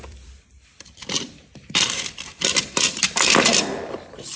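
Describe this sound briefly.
Hands handling a plastic thermostat, its loose back plate with screws, scissors and a cardboard package on a wooden floor.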